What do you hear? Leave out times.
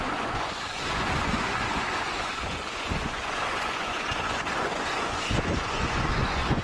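Wind rumbling on a GoPro's microphone while skiing downhill, with the hiss of skis sliding over packed snow.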